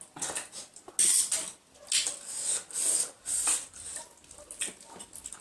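Instant ramen noodles being slurped and chewed close to the microphone: a few short, hissy slurps in the first half, then softer chewing.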